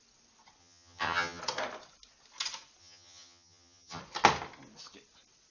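The metal-framed LCD panel scraping and knocking against the monitor's plastic housing as it is handled, in two bouts about three seconds apart with a short knock between them; the second bout is the loudest.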